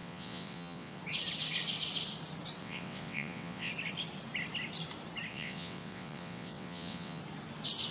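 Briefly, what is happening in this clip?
Birdsong.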